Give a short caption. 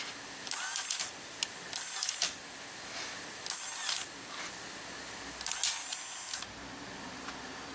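Aurex Toshiba PC-X6AD cassette deck's tape transport.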